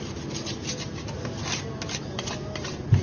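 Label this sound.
scraper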